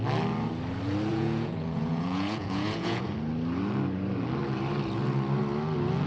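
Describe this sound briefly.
Several demolition derby cars' engines revving up and down together, overlapping, as the cars drive and shove through mud, with scattered knocks and clatter of car bodies hitting.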